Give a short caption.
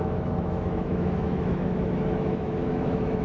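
Iveco Cursor diesel engine and ZF automatic gearbox of a Heuliez GX 317 city bus, heard from inside the passenger cabin while the bus drives along at speed. Steady engine drone with tones that drift slowly in pitch, over road and tyre noise.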